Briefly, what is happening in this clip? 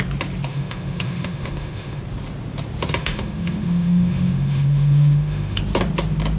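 Wooden circular knitting needles faintly clicking and tapping together while knitting stockinette in chunky yarn.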